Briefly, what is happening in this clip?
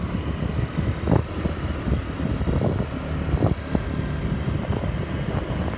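A motor vehicle's engine running steadily on the move.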